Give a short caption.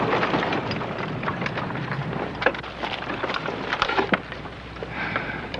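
A horse-drawn buggy rolls up and stops: a rattle and crunch of wheels on dirt, mixed with hoofbeats and scattered knocks.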